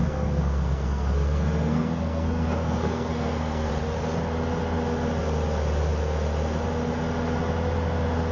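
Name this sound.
excavator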